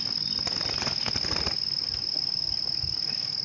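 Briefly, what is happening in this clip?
An insect's steady, unbroken high-pitched trill.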